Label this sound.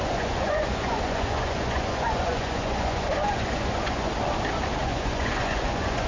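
goose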